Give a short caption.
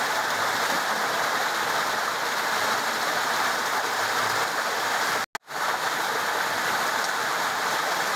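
River water rushing steadily, an even hiss of flowing water.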